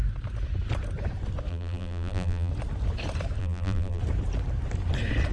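Wheeled dog-mushing rig rolling over a rough dirt trail behind a running husky team: a steady low rumble with frequent small rattles and knocks from bumps, and wind on the microphone.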